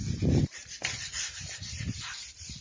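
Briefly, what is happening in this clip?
Repeated scrubbing strokes on ceramic floor tiles during an acid wash.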